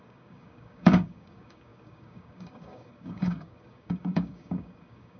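A plastic planting grid knocking and clattering against a hard plastic box as it is lifted, turned and set back down: one sharp knock about a second in, then a cluster of lighter clacks near the end.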